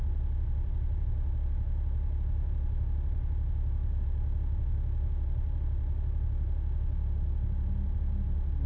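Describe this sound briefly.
Western Star truck's diesel engine idling at a standstill, a steady low rumble heard inside the cab.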